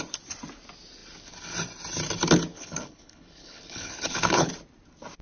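Freshly sharpened hand-forged spoon knife (hook knife) slicing shavings out of the hollow of a wooden spoon blank. It makes three crackly cutting strokes about two seconds apart, with a short scrape near the end.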